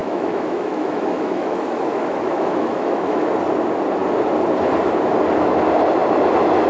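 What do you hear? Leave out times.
Electric passenger train crossing a steel girder railway bridge: a steady rumble of wheels on the bridge with a clickety-clack over the rail joints.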